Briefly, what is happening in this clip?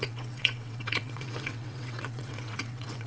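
Close-miked eating: a bite into a fried, egg-topped snack.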